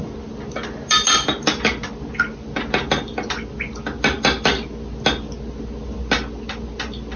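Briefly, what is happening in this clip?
Metal spoon clinking irregularly against a glass measuring cup while stirring paint into water.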